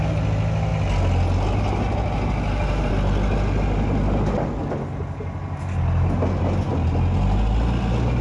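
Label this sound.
bulldozer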